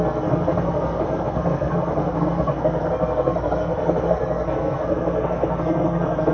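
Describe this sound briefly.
Samsung ecobubble front-loading washing machine running steadily and loudly, its drum turning on worn-out drum bearings.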